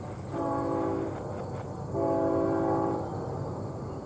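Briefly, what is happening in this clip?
Air horn of a CSX GE diesel locomotive leading an intermodal freight train, sounding a chord of several notes.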